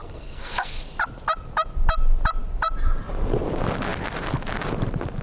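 Turkey yelping: a run of about eight quick, pitched notes, the later ones about three a second and steady in pitch, ending about two and a half seconds in. A couple of seconds of noisy rustle follow.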